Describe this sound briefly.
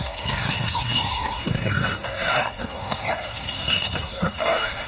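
Lioness calling.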